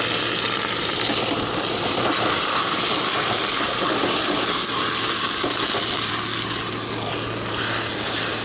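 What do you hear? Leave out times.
Scallions, ginger and garlic stir-frying in a carbon-steel wok.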